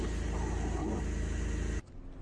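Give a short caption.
Water jetter running, with water gushing and splashing out of a curbside drain outlet: a steady loud rush over a low hum.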